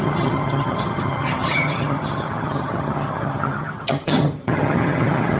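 Two sharp knocks a fraction of a second apart, a door banging shut, over quiet steady room tone; after it a steady outdoor street hum.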